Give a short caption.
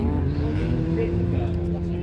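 Race car engines on a dirt track revving hard, their pitch climbing and dropping again and again as the cars accelerate and lift off through the corners.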